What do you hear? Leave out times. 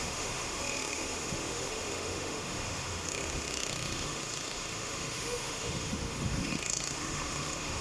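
Road traffic rumbling steadily.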